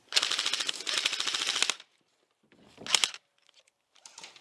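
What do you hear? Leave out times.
Airsoft rifle firing full-auto.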